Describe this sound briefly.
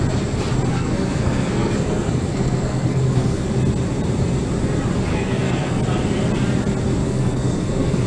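Steady low mechanical hum and hiss of a supermarket's refrigerated display cases and ventilation, unchanging throughout.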